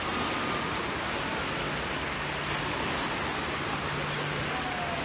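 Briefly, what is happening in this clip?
Wave pool water rushing and breaking in a steady wash, with faint distant shouts of people in the pool.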